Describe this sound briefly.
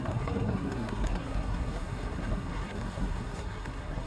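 Car driving slowly on a gravel track, heard from inside the cabin: a steady low rumble of engine and tyres on gravel.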